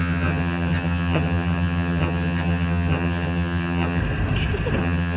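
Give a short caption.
Steady engine and road noise inside a moving vehicle's cabin.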